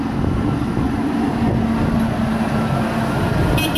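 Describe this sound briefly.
JCB Fastrac tractor towing a Pottinger Impress round baler drives past, its engine running steadily.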